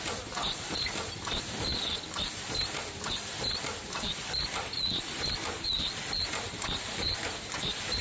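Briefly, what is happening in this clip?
Automatic KN95 mask-making machine running at production speed: a dense, steady clatter of quick mechanical clicks and knocks.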